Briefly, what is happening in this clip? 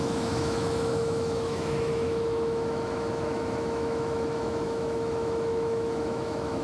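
Nut sweeper running steadily: a constant high whine over a rough mechanical rumble.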